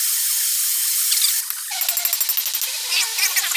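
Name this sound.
hammer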